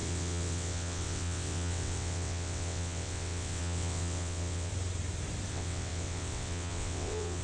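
Motorcycle running steadily on the road: a low, even engine drone under a constant rush of wind and road noise.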